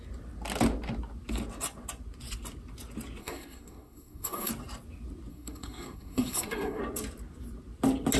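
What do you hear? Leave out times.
A sheet of paper being handled and moved on a table.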